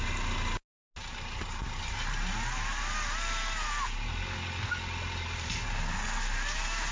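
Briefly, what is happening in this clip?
Engine of an off-road 4x4 running steadily at low revs as the vehicle moves slowly along a rough trail, with two brief moments where the sound cuts out completely.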